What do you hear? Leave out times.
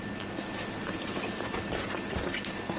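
Two people eating toast, baked beans and eggs: quiet chewing and biting.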